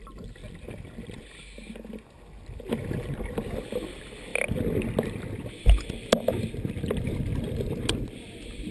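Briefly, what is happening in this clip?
Underwater bubbling and rumbling from scuba divers' exhaled air, muffled as heard under water.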